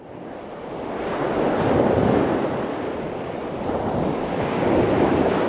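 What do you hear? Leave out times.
Ocean surf: waves breaking and washing ashore in a steady rush of water.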